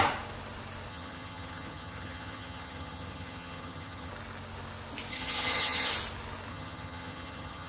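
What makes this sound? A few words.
pasta stirring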